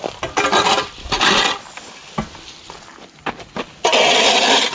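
A metal-headed garden tool scraping across asphalt three times, the last scrape the longest, with light knocks and footsteps between.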